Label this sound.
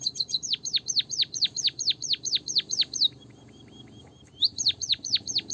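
munia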